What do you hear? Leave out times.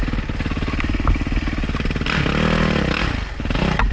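Yamaha dirt bike engine running under changing throttle as it is ridden over a rough dirt trail, with clattering and knocks from the bike over the ground.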